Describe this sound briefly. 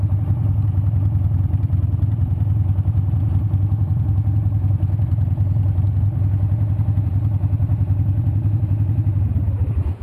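Motorcycle engine running at a low, steady pace, a deep even drone heard from on the bike as it rolls slowly along.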